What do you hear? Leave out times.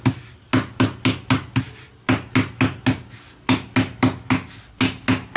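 Hands patting and slapping a round of naan dough flat on a floured countertop.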